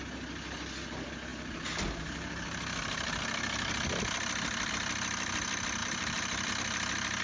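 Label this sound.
diesel engine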